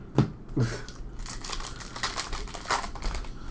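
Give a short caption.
A stack of trading cards being flipped and slid through the hands.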